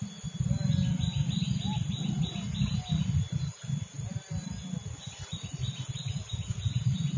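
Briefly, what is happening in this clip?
Outdoor ambience with no speech: a steady high insect buzz, repeated runs of quick chirps and a few short bird calls, over an uneven low rumble.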